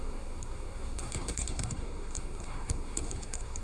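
Typing on a computer keyboard: a quick run of key clicks from about a second in until a little after three seconds, over a steady low hum.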